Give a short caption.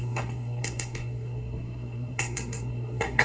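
Small plastic clicks and taps from an AirPods charging case being handled in a newly fitted protective cover.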